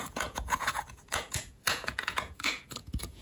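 Cardboard model box and its packaging being handled and opened: an irregular run of sharp clicks and taps, about a dozen in a few seconds.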